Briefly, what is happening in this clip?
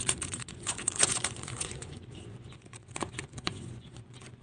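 Clear cellophane wrapping on packs of sticky-note tabs crinkling and tearing as it is handled and opened.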